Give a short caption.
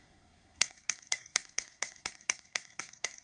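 KWC CO2 Baby Desert Eagle, a non-blowback airsoft pistol, firing 6 mm BBs with sharp pops: several slow, spaced shots.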